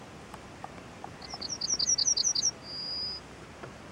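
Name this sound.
songbird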